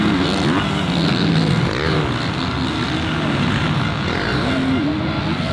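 Several motocross bikes racing, their engines revving up and down with several pitches overlapping. There is a short, loud burst about two seconds in.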